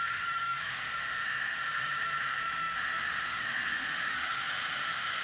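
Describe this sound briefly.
1998 Fiat Palio's Fiasa four-cylinder engine idling with a very loud, steady high-pitched whine over a rough hiss from the belt-driven accessories. It is a bearing noise that the mechanic is tracing to either the water pump or the alternator.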